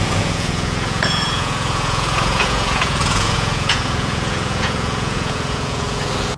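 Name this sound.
engine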